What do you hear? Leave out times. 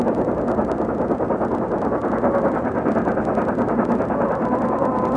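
Steam locomotive working hard, hauling a passenger train up a long gradient.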